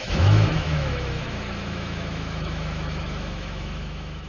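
A car engine starts with a quick rev that falls away, then settles into a steady idle that fades out at the end.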